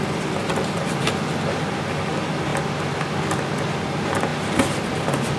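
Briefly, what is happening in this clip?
Scattered light clicks and taps from hands handling and pressing a 3D-printed plastic gas pedal with coil-spring shocks, over a steady background hiss and hum.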